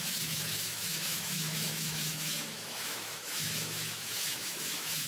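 Duster rubbed in quick back-and-forth strokes across a chalkboard, wiping off chalk writing. The scrubbing stops shortly before the end.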